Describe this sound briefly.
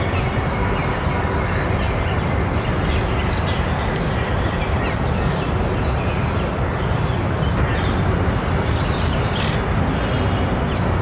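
Outdoor ambience: a steady background hiss with scattered faint bird chirps and a few soft clicks.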